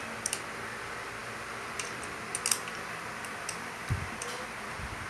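Scattered light clicks and ticks of a screwdriver working a screw inside a metal electric-drill chuck, a cluster of sharper clicks about halfway through, then two soft low thumps near the end as the chuck is handled.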